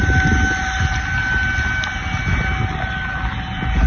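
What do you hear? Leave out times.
Distant Federal Signal 2001-130 electromechanical tornado siren holding one steady pitch on a test, swelling and fading only slightly because its broken rotator leaves it not rotating. Wind rumbles on the microphone underneath.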